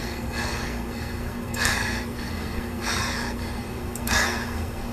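A woman breathing audibly, about four breaths roughly a second and a half apart, over a steady low hum.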